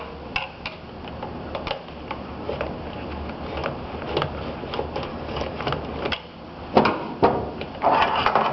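Screwdriver backing out the screws that hold an oil burner's flame control box: scattered light clicks and scrapes of metal on the housing. Near the end come a louder knock and a short scraping rattle as the box is worked loose.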